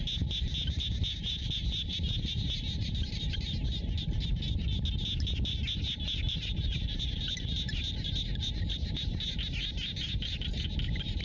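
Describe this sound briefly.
A dense chorus of frogs calling from a flooded rice field, many rapid pulsing calls overlapping without pause, over a steady low rumble.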